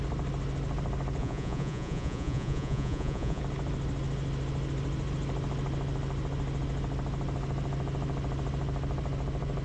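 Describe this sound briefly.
Helicopter in flight: a loud, steady drone of rotor and engine with a fast, even pulsing.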